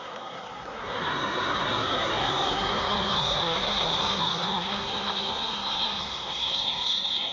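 A steady engine hum, like a vehicle running near by, that grows louder about half a second in and then holds.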